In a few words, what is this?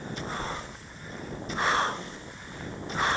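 skis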